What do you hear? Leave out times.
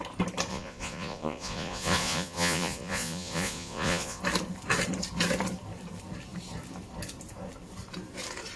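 Wooden spoon stirring a thick, simmering milk, carrot and rice mixture (gajrela) in a stainless steel pot: irregular soft scrapes, knocks and wet squelches, over a low steady hum.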